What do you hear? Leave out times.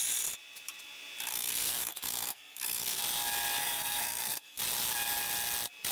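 A turning tool cutting the inside of a spinning wooden bowl on a wood lathe: a rough, steady scraping noise with a faint whine from the lathe, broken by several brief, sudden dropouts.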